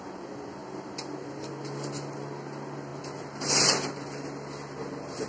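Hand work on a stone backsplash slab coated with tile adhesive: scattered light clicks and knocks, and one short, loud scrape a little past halfway, over a steady low hum.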